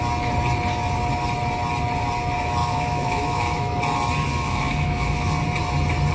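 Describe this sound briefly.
Corded electric hair clippers buzzing steadily while cutting a man's short hair.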